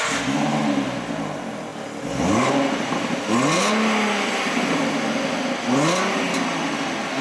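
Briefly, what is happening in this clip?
Ford Mustang V6 with a GT exhaust system being revved while parked, in a string of short throttle blips, each rising and falling in pitch.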